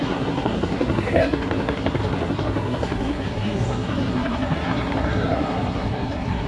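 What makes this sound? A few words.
helicopter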